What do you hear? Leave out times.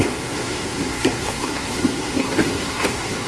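Light, irregular clicks and taps from fly-tying tools and materials being handled at a fly-tying vise.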